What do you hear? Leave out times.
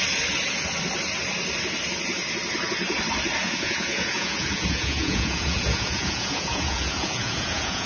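Sawmill carriage band saw cutting a log: a steady, hissing noise from the blade running through the wood.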